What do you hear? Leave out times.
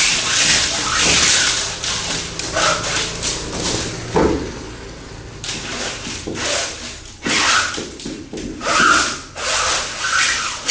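Rubbing and scraping handling noise in two long stretches.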